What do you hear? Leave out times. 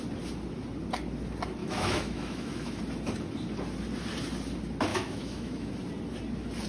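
Fillet knife cutting and scraping through fish on a cutting table: a few short scrapes and clicks.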